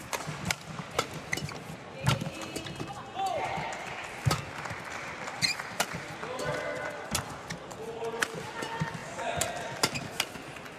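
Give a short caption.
Badminton rally in an arena: rackets striking the shuttlecock with sharp pops at irregular intervals, shoes squeaking on the court, and crowd voices and shouts throughout.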